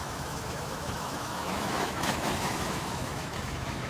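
Steady hiss of water running over a long plastic slip-n-slide, swelling briefly about two seconds in.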